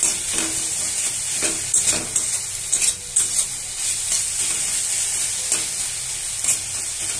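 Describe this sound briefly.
A spatula scraping and knocking against a metal wok while stirring grated bottle-gourd peel, over a steady frying sizzle.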